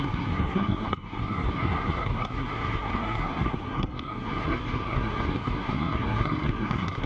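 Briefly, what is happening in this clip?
O scale model train rolling along the layout's track, heard from a camera riding on the train.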